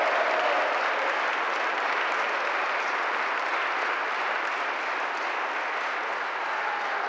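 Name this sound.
applause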